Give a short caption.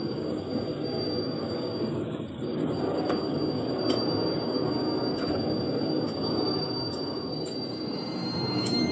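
Steady rushing noise of fired foundry pit furnaces running, with a thin high whine over it and a few sharp metal clinks.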